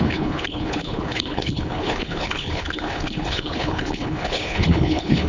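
Close-miked eating sounds: chewing a mouthful of panta bhat (water-soaked rice), with many quick wet mouth clicks.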